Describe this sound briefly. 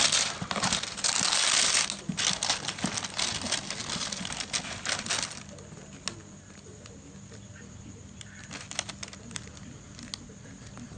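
Clear plastic wrapping on a boxed tablet crinkling and crackling as it is handled and pulled at, in dense spells for most of the stretch.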